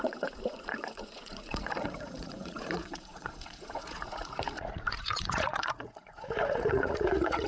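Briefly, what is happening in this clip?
Water sloshing, gurgling and splashing around a diver entering the sea and finning face-down over a reef, heard partly underwater.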